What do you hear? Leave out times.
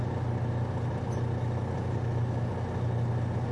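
Detroit Diesel Series 60 diesel engine of a 2001 MCI D4000 coach bus, heard from on board, running with a steady drone.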